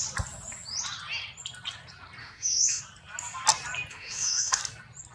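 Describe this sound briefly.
Repeated short, high-pitched chirping calls, each rising and falling.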